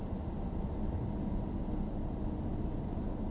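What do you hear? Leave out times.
Car driving, heard from inside the cabin: a steady low rumble of engine and road noise that holds even throughout.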